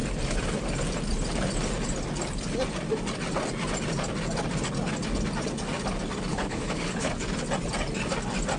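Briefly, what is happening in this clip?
Daewoo BS106 bus's diesel engine running steadily with road noise as the bus drives along, heard from inside the cabin as a continuous low drone.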